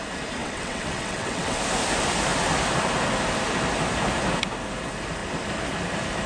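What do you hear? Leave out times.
Southeastern Class 375 Electrostar electric multiple unit pulling away, with a steady whine over rolling noise.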